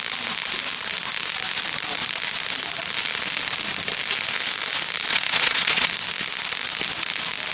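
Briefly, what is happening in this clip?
Ground fountain firework spraying sparks, giving a steady hiss packed with dense crackling.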